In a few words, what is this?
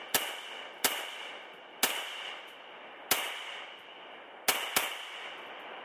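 pistol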